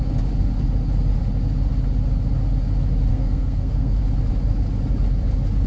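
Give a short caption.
Steady rumble of a vehicle's engine and tyres, heard from inside the cab while driving on a snow-covered road. A faint high whine runs along steadily underneath.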